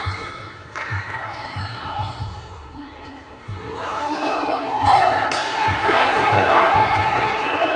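Basketball bouncing on a gym's hardwood floor during play: a string of short thumps about two a second, with players' voices calling out over them. It grows louder about halfway through.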